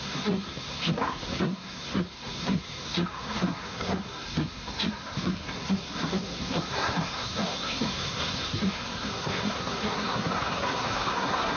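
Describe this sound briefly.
GWR small Prairie tank locomotive 5542 hissing steam.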